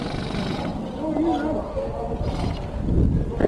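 Distant voices shouting briefly over a steady low rumble on the microphone, with one sharp click near the end.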